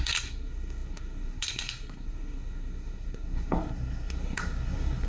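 Piston ring compressor being tightened with its key: sharp metallic clicks of the ratchet come in quick clusters, then a few single clicks and a duller knock. A steady low hum runs underneath.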